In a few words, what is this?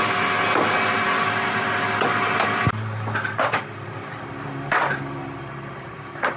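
wood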